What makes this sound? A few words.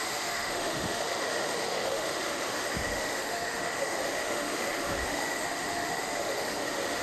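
vacuum cleaner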